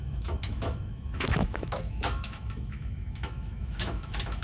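Light clicks and knocks of a replacement AC condenser being shifted by hand to line its rubber-bushed mounting brackets up with the bolts, with one louder knock about one and a half seconds in.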